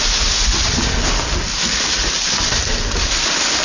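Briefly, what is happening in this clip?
Dry bedding straw rustling as it is pulled apart and shaken out by hand, a continuous rustle that swells and eases with each toss.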